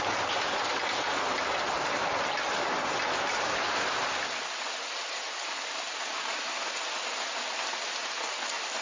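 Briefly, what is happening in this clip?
Steady rain.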